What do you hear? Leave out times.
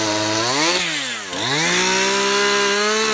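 Stihl two-stroke chainsaw running.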